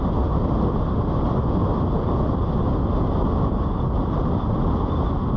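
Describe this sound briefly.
Steady road noise of a car driving: tyres rolling on asphalt and wind rushing past, an even rumble that holds without change.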